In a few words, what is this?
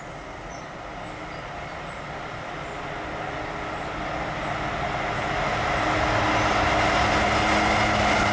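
freight train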